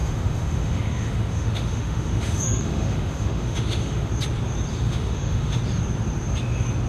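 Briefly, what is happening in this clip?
Steady insect trilling on one high note, over a low steady hum, with short low calls repeating in little groups of three or four and a few soft knocks.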